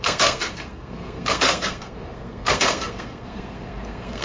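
Metal shelves of a Laurel 899-MAX drop-shelf vending machine dropping, four short clattering knocks about a second apart as packaged products fall into the delivery bin below.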